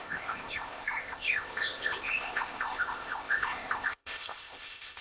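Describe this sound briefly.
Geese honking and gulls calling in a string of short clips that cut abruptly from one to the next.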